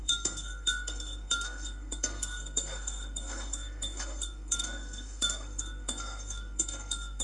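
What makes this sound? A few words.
clinking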